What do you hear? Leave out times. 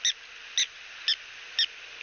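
Animal calls in the evening.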